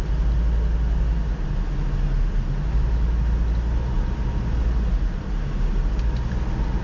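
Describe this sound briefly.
A car driving along a road: a steady low rumble of engine and tyres that swells and eases slightly as it goes.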